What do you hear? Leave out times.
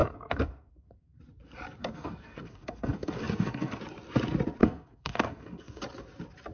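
Handling noise at a wooden desk.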